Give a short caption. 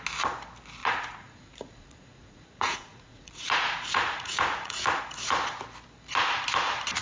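Cleaver chopping shallots on a plastic cutting board.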